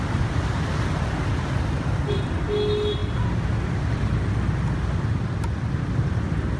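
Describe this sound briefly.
Traffic driving through a flooded street in heavy rain.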